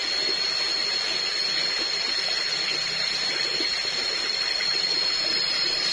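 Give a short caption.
Steady tropical forest ambience: a constant high-pitched insect drone over an even rushing hiss like running water, unchanging throughout.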